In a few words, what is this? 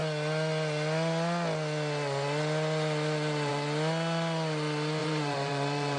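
chainsaw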